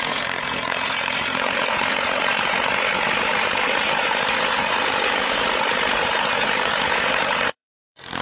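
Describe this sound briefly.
Swaraj 855 tractor's three-cylinder diesel engine running hard under load while pulling tillage implements through a field, a loud, steady, raspy drone.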